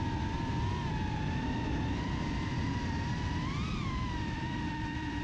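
GEPRC Cinelog 35 FPV cinewhoop drone's brushless motors and propellers whining steadily in flight over a rush of prop wash, the pitch rising briefly about three and a half seconds in and wobbling up and down near the end as the throttle changes.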